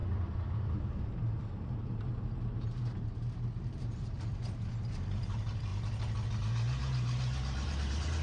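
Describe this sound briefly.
Flathead Ford V8 of a 1929 Ford roadster pickup running under way, heard from inside the open cab.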